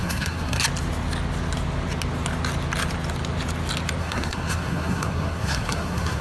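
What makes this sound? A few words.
cardboard box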